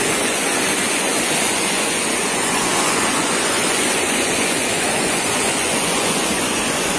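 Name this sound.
stream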